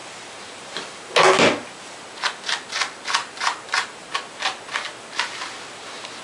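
A hairbrush being drawn through the hair of a wig: about a dozen quick, even brushing strokes, roughly four a second, after two sharp handling knocks about a second in.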